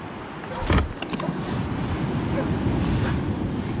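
Wind buffeting the microphone, a steady low rushing noise that builds after a sharp knock about a second in.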